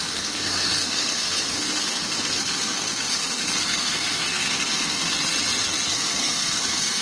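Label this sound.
welding arc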